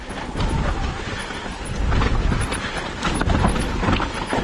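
Electric mountain bike riding over a rough trail: tyre noise and irregular clattering and rattling from the bike, with heavy low rumble.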